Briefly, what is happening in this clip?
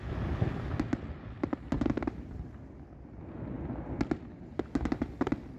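Fireworks display.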